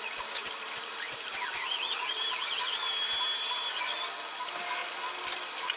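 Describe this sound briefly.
Wire-mesh cage trap being handled.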